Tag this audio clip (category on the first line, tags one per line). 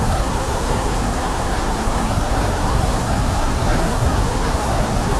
Soundscapes > Nature
alice-holt-forest
data-to-sound
nature
phenological-recording
raspberry-pi
sound-installation